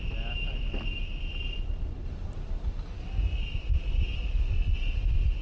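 Insects chirring in one steady high-pitched drone that stops about one and a half seconds in and starts again about a second and a half later, over a low rumble.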